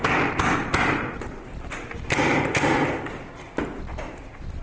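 Paintball markers firing and paintballs striking, heard as a string of sharp, irregular pops and thuds, several within a few seconds.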